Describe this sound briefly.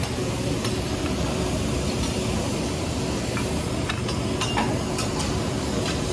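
Vegetables sizzling on a hot steel teppanyaki griddle as they are stirred.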